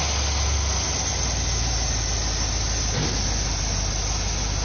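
1973 Corvette Stingray's Chevrolet V8, fed by a four-barrel carburetor whose throttle is worked by hand, running after 25 years of sitting. It eases down from a louder run in the first second and settles to a steady idle, with a single knock about three seconds in.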